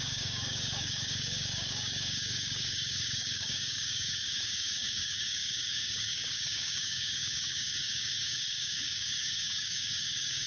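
Steady chorus of insects, a shrill high drone that never breaks, over a low steady hum.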